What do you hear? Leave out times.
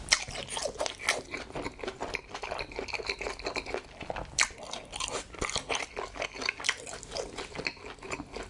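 Close-miked eating of spicy Korean bibim noodles.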